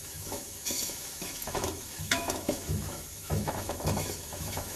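Wooden spatula stirring and scraping through a thick, simmering spice masala in a large metal pot, in irregular strokes over a steady sizzle. The masala is being cooked until the raw smell of the spice powder is gone.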